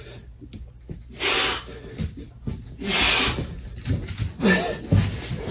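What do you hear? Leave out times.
A man's heavy, forceful breathing while he strains through a push-up balanced on a medicine ball and a stability ball.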